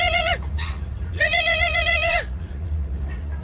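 Phone ringing with a goat-bleat ringtone: two bleats, each about a second long at a steady, slightly wavering pitch, the second starting just under a second after the first ends.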